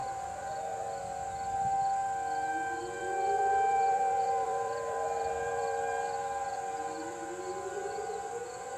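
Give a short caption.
Several distant outdoor warning sirens across a town sounding together in a monthly test, among them a Federal Signal Thunderbolt 1003, a Whelen 2803 and Federal Signal 2001-SRNBs. Their steady tones overlap and swell and fade in loudness.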